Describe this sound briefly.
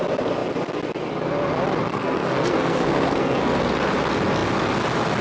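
Motorcycle running on the road: a steady engine with road noise.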